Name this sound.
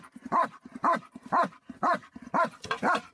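dog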